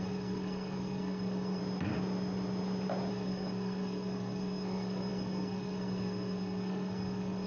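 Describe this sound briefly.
Steady electrical hum.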